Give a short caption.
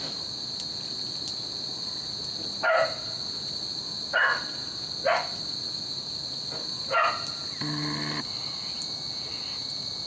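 Steady high-pitched chorus of crickets or similar night insects.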